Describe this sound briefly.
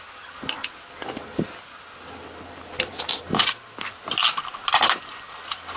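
Irregular sharp clicks, taps and light rustling as hands handle small parts: a brass tube and small 3D-printed plastic pieces on a tabletop.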